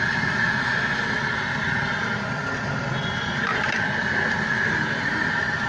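Steady background noise of a busy street, with a few short clicks of dishes or food being handled about four seconds in.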